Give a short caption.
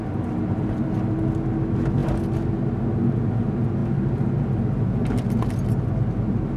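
Steady road and engine noise inside a moving car's cabin, a low rumble that barely changes, with light clicks and rattles now and then.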